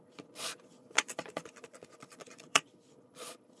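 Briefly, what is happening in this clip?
A freshly baked homemade pizza being cut.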